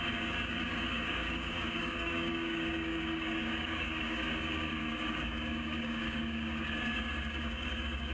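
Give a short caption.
Gyrocopter engine and propeller running steadily at cruise.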